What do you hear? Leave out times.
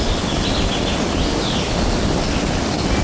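Wind rumbling steadily on the microphone outdoors.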